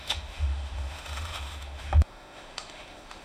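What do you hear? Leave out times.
Seeds and stringy pulp being scooped out of a halved acorn squash and dropped into a ceramic bowl: scattered soft scrapes and clicks.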